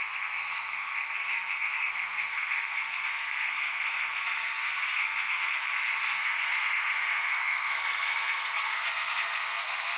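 H0 scale model diesel locomotive running on Märklin track, a steady whirring and rolling rattle that grows louder as it comes closer.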